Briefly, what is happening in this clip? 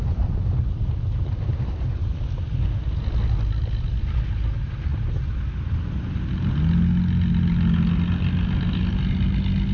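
Toyota FJ Cruiser's V6 engine running with a steady low rumble as the truck drives slowly over a rutted dirt track, picked up by a camera mounted on its hood.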